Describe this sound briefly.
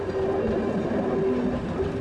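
Class 108 diesel multiple unit running past close by.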